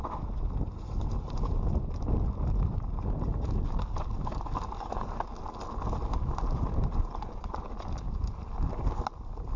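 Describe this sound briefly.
Enduro mountain bike descending rocky singletrack: continuous rattling and clattering of the bike over rocks and roots, with wind rumbling on the microphone.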